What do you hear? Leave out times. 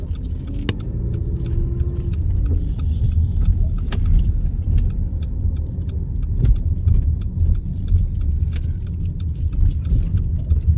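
Low rumble of wind and handling noise on a handheld phone microphone while walking outdoors.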